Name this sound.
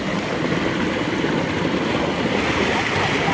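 river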